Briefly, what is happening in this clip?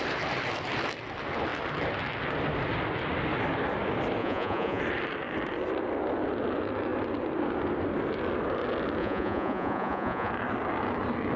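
Tornado GR4 jets' twin RB199 turbofans running loud as the jets make a low, fast pass.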